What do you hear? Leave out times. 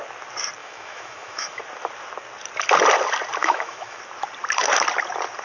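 A hooked largemouth bass thrashing and splashing at the surface while it is played in.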